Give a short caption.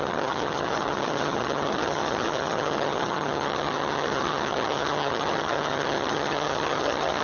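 Steady rush of wind and road noise on a moving motorcycle, even and unbroken.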